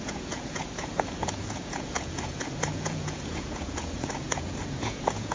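A pet rabbit chewing food pellets: quick, irregular crunching clicks, several a second.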